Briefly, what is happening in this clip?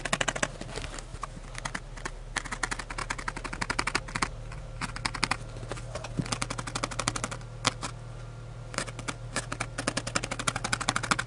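A felting needle stabbing over and over through wool roving into a burlap-covered felting mat, a rapid ticking.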